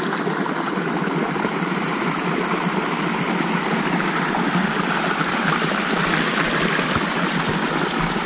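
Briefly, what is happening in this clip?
Small cascade of water running down a narrow granite channel, a steady rushing sound.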